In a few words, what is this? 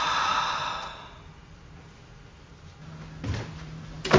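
breath, door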